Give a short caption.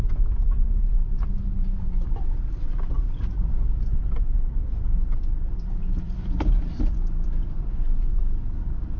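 Car driving along a road, heard from inside: a steady low rumble of engine and tyres, with scattered light knocks and rattles.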